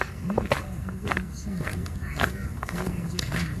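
Footsteps on a gravel track at a steady walking pace.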